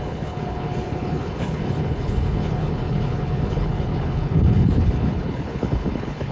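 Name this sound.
track loader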